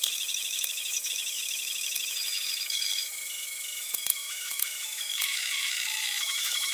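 Sped-up audio of hand work on a circuit board, pitched up: rapid high chattering with scattered sharp clicks and nothing in the low range. It cuts in abruptly just after the start.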